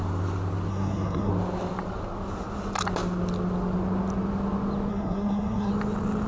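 Motor vehicle engine drone, a steady low hum whose pitch rises slightly, with a couple of sharp clicks about two and a half seconds in.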